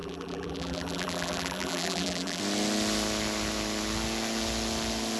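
Twin flat 'pancake' brushless outrunner motors spinning propellers on a hand-launched foam-board plane, a steady multi-tone whir. The pitch climbs about half a second in, then holds, over a hiss of air rushing past the plane-mounted microphone.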